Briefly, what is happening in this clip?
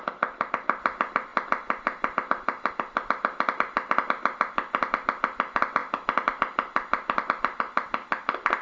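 EMG machine loudspeaker playing the needle-electrode signal from a voluntarily contracting tibialis anterior: a rapid, regular train of sharp pops.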